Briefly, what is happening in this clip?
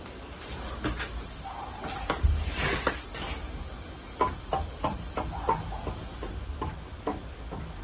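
Casablanca Spirit of Saturn ceiling fan running with a steady low hum, under scattered sharp clicks.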